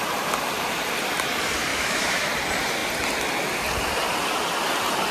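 Small river rushing: a steady, even wash of running water.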